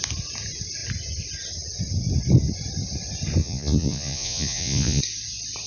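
A steady high insect chorus, with footsteps crunching on a gravel road that stop suddenly about four and a half seconds in.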